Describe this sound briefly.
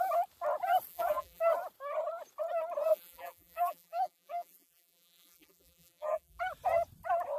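Beagle hound baying in quick repeated barks, a run of about a dozen, a short pause.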